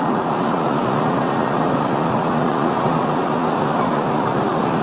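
Steady city street noise, a continuous wash of traffic sound.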